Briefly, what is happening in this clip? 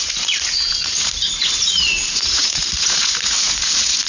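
Songbirds chirping and singing in woodland, short slurred notes repeating throughout, over footsteps and the rustle of walking through wet undergrowth.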